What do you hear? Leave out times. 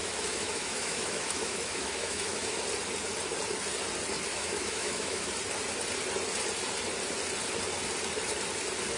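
Continuous splashing and churning of water as a dense crowd of koi thrash at the pond surface in a feeding frenzy.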